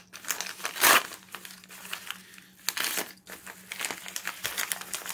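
Parcel packaging crinkling and crumpling as it is unwrapped by hand: irregular rustles and crackles, the loudest about a second in.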